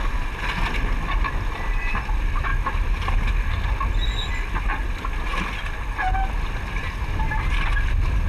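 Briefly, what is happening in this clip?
Jet ski moored against a concrete dock: a steady low rumble of wind and water with scattered small knocks and splashes.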